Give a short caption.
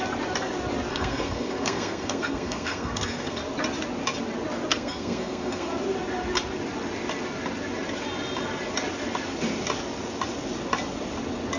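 Two metal spatulas scraping, stirring and clinking against a large round griddle as egg and oysters fry, over a steady sizzle. Sharp irregular clinks come from the spatula edges striking the pan.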